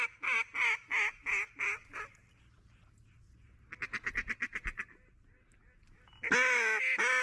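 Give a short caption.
Duck call blown in a mallard hen routine: a string of about nine quacks that taper off in loudness.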